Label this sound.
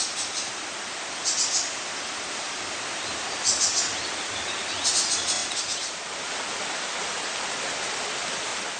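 waterfall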